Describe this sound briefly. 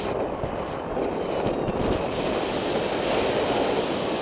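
Airflow over a paraglider pilot's camera microphone in flight: steady wind noise.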